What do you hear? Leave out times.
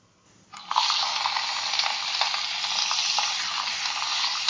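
Five miniature frying-pan toys playing their recorded frying sizzle all at once through tiny built-in speakers.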